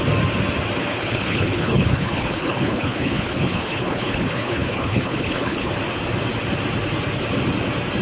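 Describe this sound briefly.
A boat's engine running steadily, with gusts of wind buffeting the microphone.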